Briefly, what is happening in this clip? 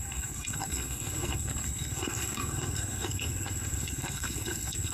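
Close-up eating sounds.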